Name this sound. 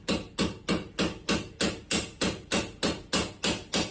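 hammer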